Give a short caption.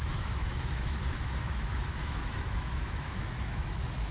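Car driving at a steady speed, heard from inside the cabin: a continuous low rumble of engine and tyres on a rough, wet road surface.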